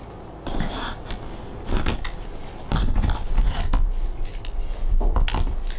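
Rubber glue eraser rubbed over a bow's leather grip to lift excess contact cement: irregular scuffs and clicks, with a heavier low rumble of handling from about halfway through.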